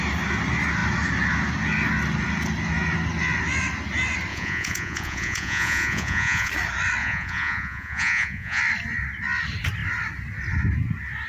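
Birds calling over a steady outdoor background, then near the end a single sharp crack of a PCP air rifle shot.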